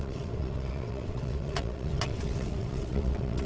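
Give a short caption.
A car driving, heard from inside the cabin.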